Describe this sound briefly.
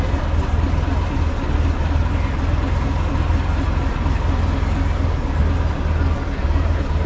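Miniature steam locomotive standing at the station.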